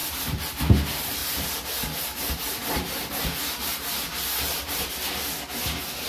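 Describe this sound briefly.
A rubber-gloved hand scrubbing the soapy inside of a plastic garbage can: a continuous rough rubbing made of quick strokes, broken by a few sharp knocks.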